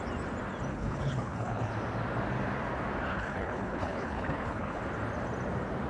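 Steady outdoor rumble and rushing noise with a faint low hum, growing a little louder about half a second in.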